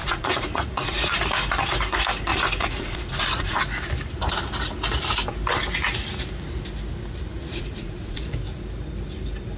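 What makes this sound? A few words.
paper rubbing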